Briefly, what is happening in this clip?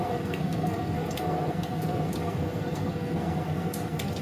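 Hot oil crackling and popping in a kadai on a gas burner as a dried red chilli fries in it, with a steady hum underneath.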